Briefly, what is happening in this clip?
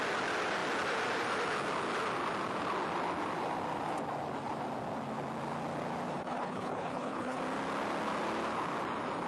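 Onboard sound of a Factory Five race car at speed: loud, steady wind and road rush with the engine running underneath.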